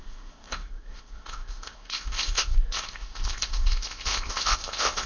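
Plastic trading-card packaging crinkling and rustling as cards are handled. It starts with a couple of light clicks, turns to dense crackling about one and a half seconds in, and ends on a sharp, loud crinkle.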